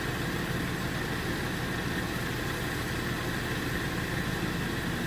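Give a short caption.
Rice combine harvester's engine running steadily at an even pitch, a constant drone with no change in speed.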